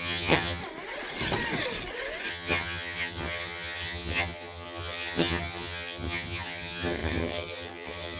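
Electric motor and geared drivetrain of a Traxxas TRX-4 scale RC crawler whining, rising and falling in pitch with the throttle. Sharp clicks and knocks are scattered through it.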